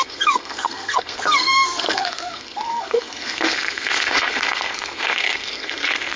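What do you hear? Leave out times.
A puppy whimpering.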